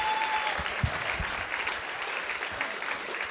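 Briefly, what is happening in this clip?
Comedy club audience applauding.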